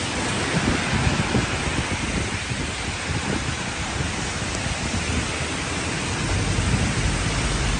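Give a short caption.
Heavy rain and tyre hiss on a wet city street.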